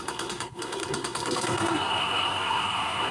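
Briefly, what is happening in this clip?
Bicycle freewheel ratchet ticking rapidly and evenly as the bike coasts, over a steady faint hum.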